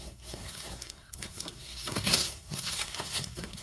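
Hands rummaging through a tangled pile of costume jewelry: irregular rustling with light clicks of chains and beads, loudest a little past the middle.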